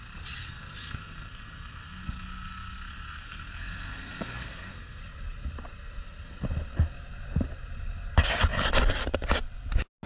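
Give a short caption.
Off-road jeep engines running at low revs over a rough dirt track.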